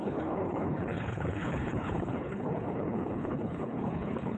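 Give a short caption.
Steady engine and wind noise from riding in a moving road vehicle.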